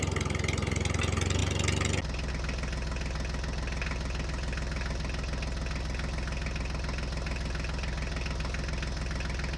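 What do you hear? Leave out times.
Tractor engine running steadily with a low, even throb.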